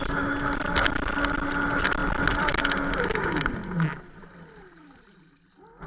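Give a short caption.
6S LiPo-powered RC speedboat recorded from on board.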